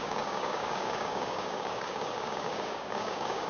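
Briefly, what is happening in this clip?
Firecrackers going off in a dense, continuous crackle of rapid bangs.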